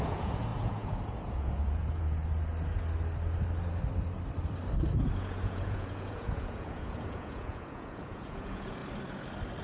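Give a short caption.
Road traffic.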